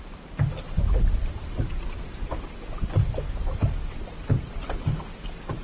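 Small waves lapping and slapping irregularly against the hull of a small fishing boat, over a low rumble of wind on the microphone.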